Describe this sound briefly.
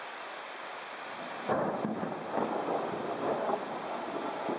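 Thunder in two long peals over steady rain.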